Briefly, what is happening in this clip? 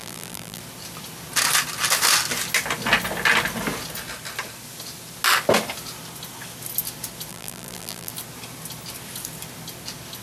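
Small metallic clicks and clinks of hand tools and clock parts being handled while a cuckoo clock movement is taken apart.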